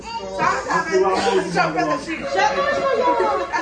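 Several people talking over one another, children's voices among them, as a group chatters during a party game.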